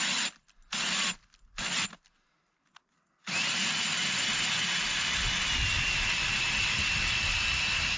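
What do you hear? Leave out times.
Cordless drill spinning an ice auger that cuts down through lake ice.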